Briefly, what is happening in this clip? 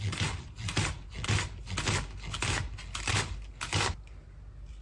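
Large knife chopping carrots on a plastic cutting board.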